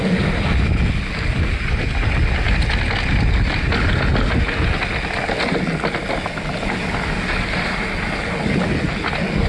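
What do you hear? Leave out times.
Mountain bike rolling fast down a dirt forest singletrack: wind buffeting the microphone over the rumble of the tyres on dirt, with frequent knocks and rattles as the bike goes over bumps.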